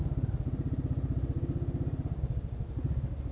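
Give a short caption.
Motorcycle engine running as the bike is ridden up a street, with a fast, even pulse.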